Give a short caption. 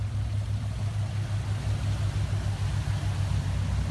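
Motorboat engine running steadily under way, a low even drone, with the rush of the churning wake water behind it.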